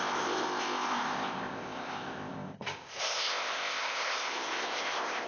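A homemade rocket firing from its launcher: its motor makes a loud, steady rushing noise. The noise breaks off for an instant about two and a half seconds in, then carries on a little quieter.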